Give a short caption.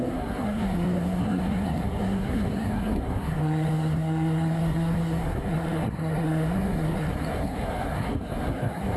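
Stock exhaust of a 2013 Subaru BRZ's flat-four, heard at the tailpipe while driving. The revs climb under acceleration.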